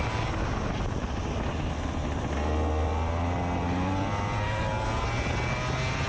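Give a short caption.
Racing kart engine heard from the driver's seat, its pitch rising and falling over and over as it accelerates out of corners and slows into the next.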